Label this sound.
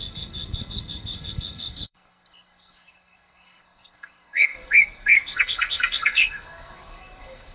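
bird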